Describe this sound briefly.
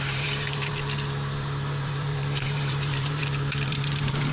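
A motor running steadily, a low even hum. A few sharp clicks sound over it.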